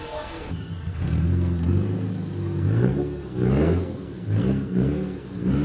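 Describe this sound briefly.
A car engine being revved up and down, its pitch rising and falling several times, with voices over it.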